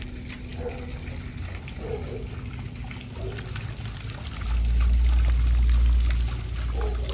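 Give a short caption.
Stone-column garden fountain running: water trickling and splashing down dark stone columns into a shallow pool, a steady patter throughout.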